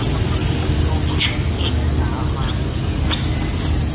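Insects trilling steadily on one high pitch, with two short sharp clicks, one about a third of the way in and one near the end.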